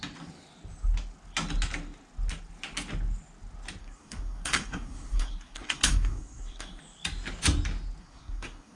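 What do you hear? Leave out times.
Hand ratchet clicking in quick, uneven runs as cylinder head bolts are run down, with scattered metallic knocks of the tool against the engine.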